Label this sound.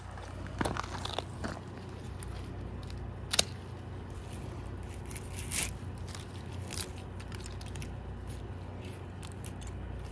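rooster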